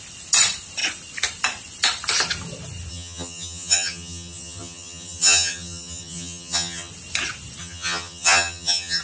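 Raw squid pieces being mixed by hand with spices and tamarind water in a glass bowl: irregular sharp clinks against the glass as the hand stirs.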